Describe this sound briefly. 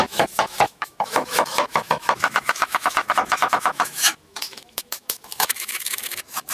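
Steel cleaver chopping and shredding vegetables and chillies on a wooden cutting board, in fast runs of sharp knocks with blade scrapes between.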